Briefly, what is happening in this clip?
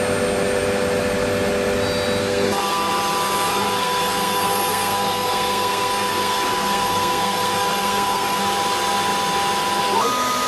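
CNC router spindle running with a small end mill cutting wood: a steady, high whine of several tones.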